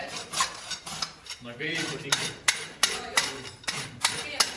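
Farrier's rasp filing a horse's hoof, in quick rasping strokes about two to three a second.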